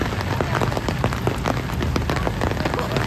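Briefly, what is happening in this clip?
Steady rain falling.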